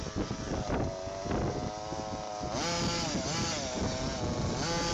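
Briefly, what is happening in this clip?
Small engine of an RC off-road buggy revving up and down as it is driven, its pitch repeatedly rising and falling.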